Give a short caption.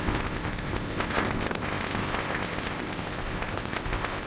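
Steady rain falling on wet street surfaces.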